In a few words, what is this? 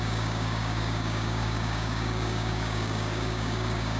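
skid steer engine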